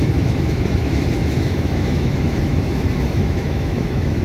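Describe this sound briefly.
Freight train of covered boxcars rolling past close by: a steady, loud rumble of steel wheels on rail.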